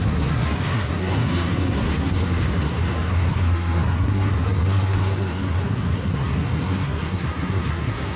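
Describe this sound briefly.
CN intermodal freight train of double-stacked container cars rolling steadily past, a continuous low rumble of wheels on rail, heard through a window pane.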